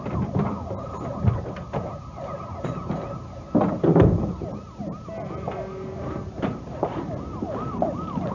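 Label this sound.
siren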